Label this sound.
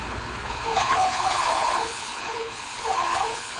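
train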